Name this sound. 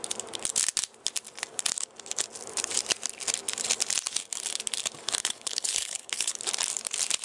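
foil wrapper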